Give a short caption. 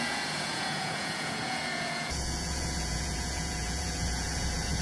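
Excavator-mounted hydraulic flail mower spinning and cutting grass, a steady whine over the Doosan DX225LC excavator's diesel engine.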